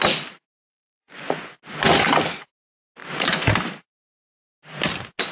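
Dead branches being chopped with a blade and snapped by hand: a series of separate sharp whacks and cracks with short pauses between, the longest and loudest a splintering crack about one and a half seconds in.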